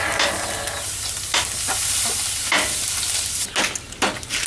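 Dry white granules pouring from a plastic bag into an aluminium pot with a steady hiss. After that, a metal ladle scrapes through the granules and knocks against the pot about once a second.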